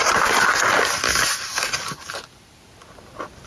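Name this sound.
cardboard box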